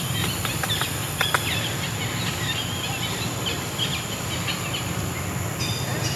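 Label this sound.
animal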